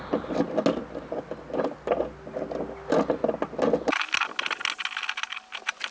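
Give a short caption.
Metal parts clinking, knocking and rattling as the mount column and its clamp lever are worked onto a camera track dolly's top plate.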